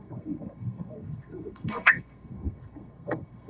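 Pool hall background murmur with sharp clicks of billiard balls striking: a loud one about two seconds in and a smaller one about a second later.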